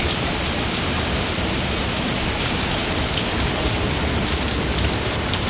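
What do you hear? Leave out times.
Heavy rain falling steadily, an even patter of drops on surfaces.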